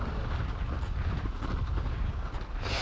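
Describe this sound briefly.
Mountain bike riding on a snowy, icy track, with wind buffeting the microphone as a heavy low rumble over the tyre noise.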